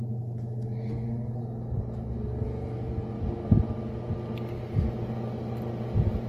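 Vintage Supier Electric model 874 desk fan running on high, its only speed, with a steady electric motor hum and a whine that rises over the first couple of seconds as the blades come up to speed. A few low thumps come through as well. The motor, seized and squealing before it was oiled, now runs smoothly but loud.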